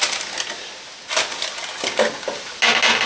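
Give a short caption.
Rustling of parchment paper and clinks of a glass lid being handled and set on a frying pan.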